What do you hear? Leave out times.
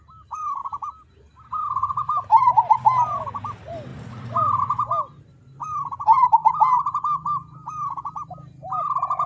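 Crossbred 'crossing' zebra dove (perkutut) cooing.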